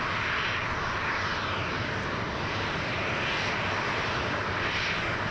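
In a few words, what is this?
jet airliner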